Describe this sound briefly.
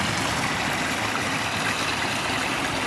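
Shallow creek running over a rock bed.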